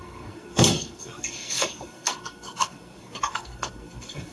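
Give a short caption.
Hands handling plastic kitchen containers at a countertop, giving a series of separate sharp clicks and knocks.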